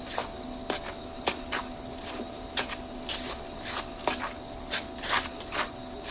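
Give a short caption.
Fingers rubbing butter and oil into flour in a mixing bowl: faint, irregular rustling and scratching as the flour is worked between the fingers, over a steady low hum.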